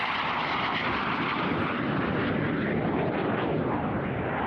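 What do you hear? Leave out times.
Jet engine noise of two Aermacchi MB-339 jet trainers flying past in a display pass.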